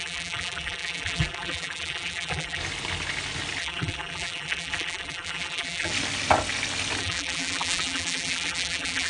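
Chicken pieces frying in hot oil in a pan: a steady sizzle and crackle, with a few soft knocks, the loudest about six seconds in.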